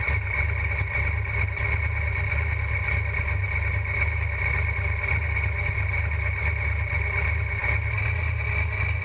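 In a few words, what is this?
car engine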